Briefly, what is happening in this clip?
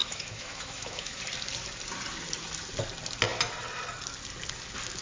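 Butter melting and sizzling in hot cooking oil in a wok, crackling steadily, while a metal ladle stirs and pushes it around the pan.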